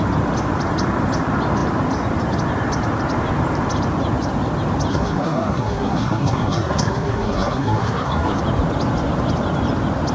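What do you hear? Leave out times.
Outdoor ambience: a steady low hum with frequent short, high chirps from small birds scattered throughout.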